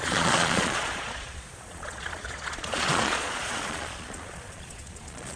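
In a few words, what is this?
waves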